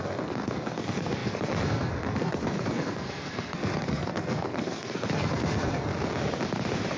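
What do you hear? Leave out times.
Mascletà.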